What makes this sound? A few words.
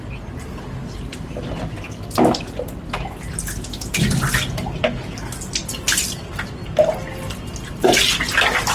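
pouring water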